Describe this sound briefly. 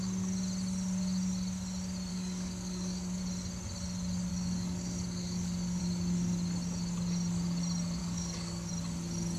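Steady chorus of insects, a high pulsing trill, over a louder steady low hum that slowly sinks in pitch.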